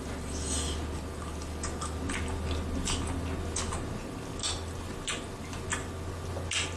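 Close-miked mouth sounds of a person eating a chicken wing off the bone: sparse wet smacks and clicks of chewing and gnawing, about one a second.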